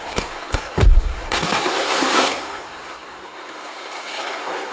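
Sea water washing and sloshing, with a dull thump about a second in and a brief swell of wave noise just after it.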